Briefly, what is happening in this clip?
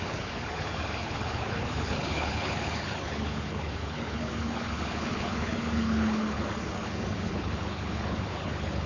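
Red double-decker buses moving slowly through a bus station.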